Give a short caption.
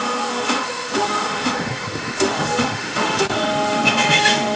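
Sawmill machinery running with a steady whine, broken by several sharp knocks and a brief rattle.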